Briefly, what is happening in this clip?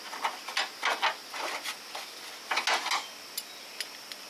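Ratchet wrench clicking as a socket tightens a radiator hose clamp.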